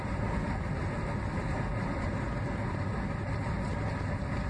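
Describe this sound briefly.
Steady noise of a jet airliner's engines and rushing air heard from inside the cabin during the takeoff roll.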